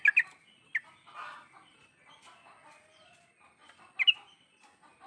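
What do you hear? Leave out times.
Yellow-vented bulbul calling.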